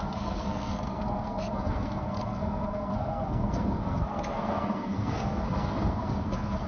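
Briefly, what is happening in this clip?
Motorboat engine running steadily at low speed: an even hum with wind and water noise over it.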